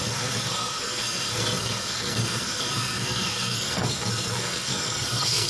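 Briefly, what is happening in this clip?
Cordless drill spinning a wire wheel brush against rusty cast iron, scouring rust off an old waffle iron plate: a steady motor hum under a harsh scratching of the wire bristles.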